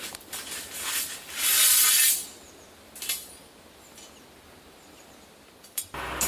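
Light metallic clinks of steel reinforcing bar being handled in a foundation trench, with a louder scraping rush about two seconds in. Near the end a steady truck engine hum starts.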